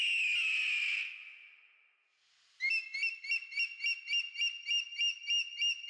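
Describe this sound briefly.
Eagle calls. A loud, high scream falls in pitch and fades.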